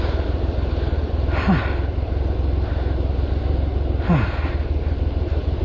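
Honda Hornet 2.0 motorcycle engine running steadily at low speed, heard from the rider's position. Two brief downward-sliding sounds stand out about one and a half and four seconds in.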